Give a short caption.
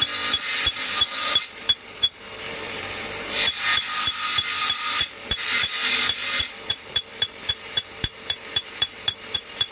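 Blacksmith's forge work on a machete blade.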